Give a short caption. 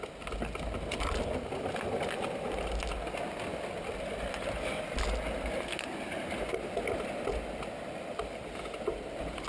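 Mountain bike ride on a helmet camera: the bike rattling and knocking over rough trail, with wind rumbling on the microphone.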